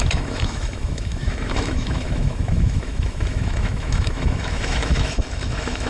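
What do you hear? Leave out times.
Wind rushing over the microphone and mountain bike tyres rolling over grass, dirt and gravel, as a steady rumble.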